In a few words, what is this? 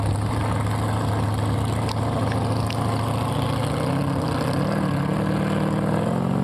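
boat engine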